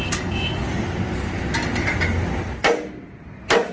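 A sledgehammer strikes steel twice, about a second apart, each blow sharp with a short metallic ring. Before the blows there is a steady low rumble.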